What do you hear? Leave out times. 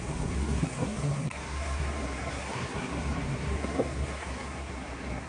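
A motorboat's engine running steadily under way, with wind buffeting the microphone and water rushing past.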